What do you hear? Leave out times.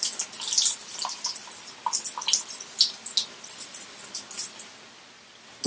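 Rinsing at a bathroom sink during a straight-razor shave.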